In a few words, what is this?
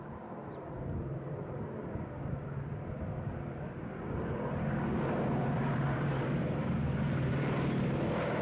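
airplane engine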